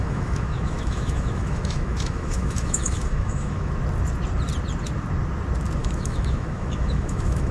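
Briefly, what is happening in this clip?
Outdoor bird ambience: a steady low rumble with scattered short, high bird chirps and chips over it.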